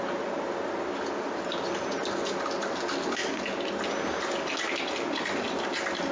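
Crab-eating raccoon chewing a ripe banana: irregular wet clicks and smacks that start about one and a half seconds in, over a steady faint room hum.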